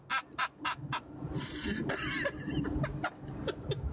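A person's voice making a quick run of short, staccato sounds, with a brief hiss about one and a half seconds in.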